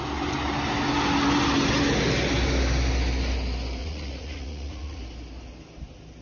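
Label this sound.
truck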